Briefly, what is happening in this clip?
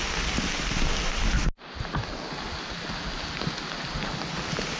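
Steady rain falling, an even hiss with scattered small drip ticks.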